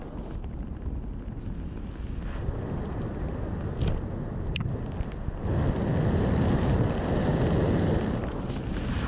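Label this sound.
wind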